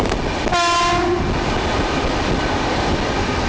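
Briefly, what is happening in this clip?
Express train running steadily at speed, with the rumble and clatter of wheels on the rails, heard from inside a moving coach.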